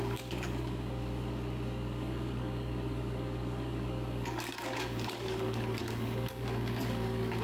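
Mini excavator's diesel engine running steadily while its bucket spreads sand, with sharp clanks and knocks from the bucket and arm that come more often in the second half.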